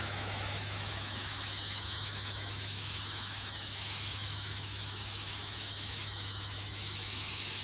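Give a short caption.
A gravity-feed spray gun hisses as compressed air atomises red 2K paint onto a car panel.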